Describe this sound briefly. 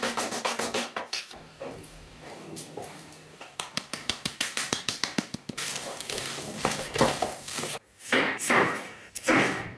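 Kitchen prep sounds: rustling of a plastic bag and handling of raw pork, with runs of quick tapping.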